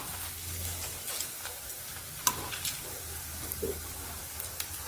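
Mulberry-leaf and egg batter fritters frying in hot oil, a soft steady sizzle. A few sharp ticks come over it, the sharpest about two and a half seconds in.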